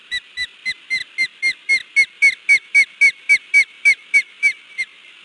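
Osprey giving a rapid series of short, high, down-slurred alarm calls, about four a second and about nineteen in all, growing louder toward the middle and breaking off near the end. The calls are a sign that she is alarmed by an intruder.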